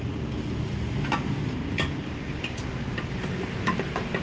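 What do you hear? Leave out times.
Scattered metallic clinks and knocks of hand tools and parts being worked on a scooter during fitting of a 7.2-litre fuel tank, over a low background hum.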